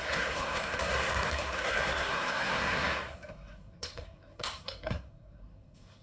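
Electric hand mixer running steadily, beating cream cheese and crème fraîche, switched off about two and a half seconds in. A few light knocks follow.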